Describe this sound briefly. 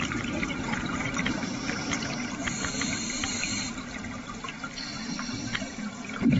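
Scuba diver breathing through a regulator, heard underwater: brief high hisses of the inhalations and low bubbling of the exhalations.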